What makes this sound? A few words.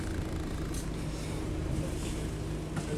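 bus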